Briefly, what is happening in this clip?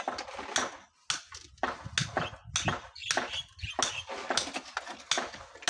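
Rocks and gravel clinking and knocking against each other as they are picked up by hand, shovelled and tossed into a steel wheelbarrow and onto the pile.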